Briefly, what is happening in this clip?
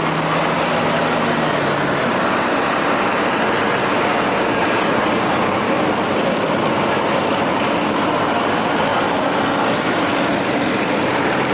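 Turbocharged diesel engine of a Super Stock pulling tractor running hard against the sled.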